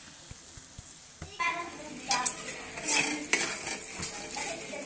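A spatula scrapes and stirs potatoes, peas and tomatoes in a metal kadhai, making a series of irregular scrapes and light knocks against the pan.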